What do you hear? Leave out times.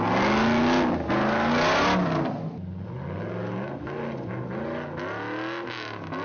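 A Chevy 6.0 L LS V8 in a rock-crawling Jeep Wrangler revving hard in repeated surges as it powers up a rock climb, its pitch rising and falling with each stab of throttle.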